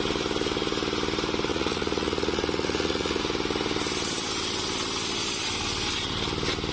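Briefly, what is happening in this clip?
Engine-driven homemade circular sawmill running steadily, its large blade ripping lengthwise through a waru (sea hibiscus) log. The cutting hiss over the engine swells and eases several times as the log is pushed through.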